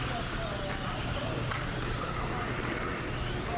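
Kyosho Mini-Z 1:28-scale electric RC cars with 2500Kv motors running laps on a foam-tile track, heard as a steady noise with faint voices in the hall.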